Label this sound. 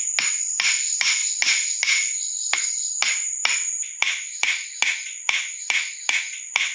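bamboo knocking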